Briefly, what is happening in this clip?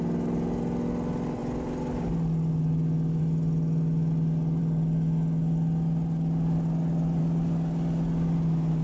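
1971 Chevrolet Camaro's engine under way.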